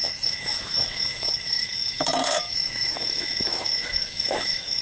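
Night insects, crickets among them, chirping steadily in several high pulsing tones. Small handling rustles come and go, and a short, loud crackling rustle about two seconds in comes from the man handling the tent.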